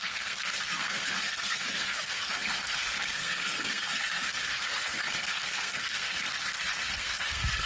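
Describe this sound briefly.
A small canyon waterfall running steadily as a thin stream over bedrock and splashing into rocky pools, a continuous hiss of water.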